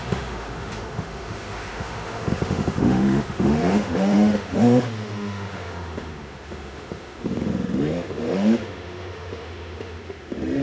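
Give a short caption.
Husqvarna TE300's single-cylinder 300 cc two-stroke engine revving up and down, the pitch rising and falling, as the bike is ridden through muddy water.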